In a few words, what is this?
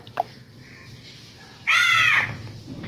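bird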